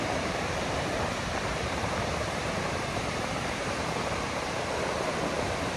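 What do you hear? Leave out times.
Steady wash of ocean surf with wind buffeting the microphone.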